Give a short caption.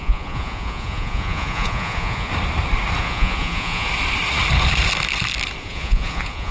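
Choppy water sloshing and splashing against a windsurf board close to the microphone, with wind on the microphone.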